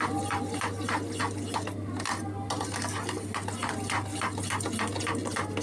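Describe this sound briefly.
Wire whisk beating a thick yogurt batter in a stainless steel bowl.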